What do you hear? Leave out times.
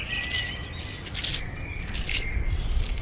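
Shredded raw cabbage being squeezed and tossed with salt by hand in a small clay bowl.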